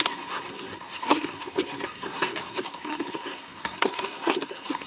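Thin plastic bottle crackling and clicking in quick, irregular bursts as it is squeezed and handled, over a small stream trickling among rocks.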